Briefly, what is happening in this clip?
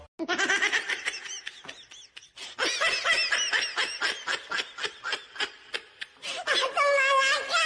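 Hearty human laughter.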